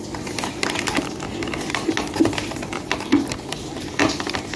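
Screwdriver turning the screw that holds a die-cast model car to its cardboard packaging base, making faint, irregular small clicks and scrapes against the plastic mount and cardboard, with a louder click about four seconds in.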